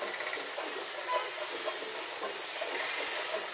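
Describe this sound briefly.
Steady hissing roadside noise, with a vehicle engine running and indistinct voices.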